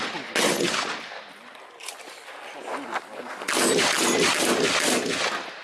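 Shotgun firing on a practical-shooting stage: two shots about a second apart, a pause with a few faint knocks, then a quick string of several shots about three and a half seconds in, each trailing an echo.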